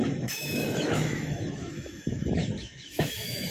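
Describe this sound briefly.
Express train passenger coach running on the rails as it eases into a station, heard from the open door: the wheels rumble and clatter over the track and points. A high ringing squeal comes and goes at times.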